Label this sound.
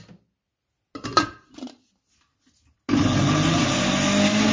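blender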